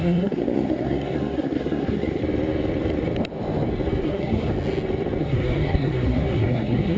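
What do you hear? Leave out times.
1981 Can-Am MX-6B 400's two-stroke single-cylinder engine being ridden hard under load. Its pitch climbs repeatedly and drops back with each gear change or roll-off.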